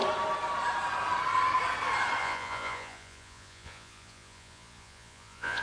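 Voices in a long, drawn-out prayer cry, several held tones fading away over about three seconds. A short near-quiet pause follows, and another held voice starts near the end.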